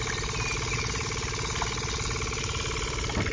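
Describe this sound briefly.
The small motor of a miniature model rice mill running steadily with an even mechanical hum, the mill turned by belts.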